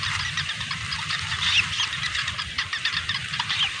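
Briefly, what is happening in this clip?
Bittern nestlings begging: a dense, fast stream of short high-pitched chirps over a steady low hum.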